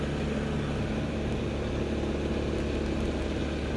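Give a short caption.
L-13 Vivat motor glider's engine and propeller running steadily, a constant drone heard from inside the cockpit.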